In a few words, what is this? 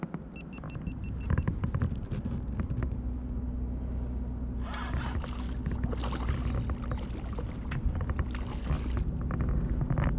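fish splashing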